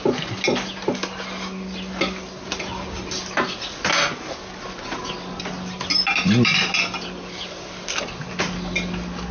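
Knives and forks clinking and scraping on plates as burgers are cut and eaten: scattered light clicks, with louder clatters about three and a half and six and a half seconds in.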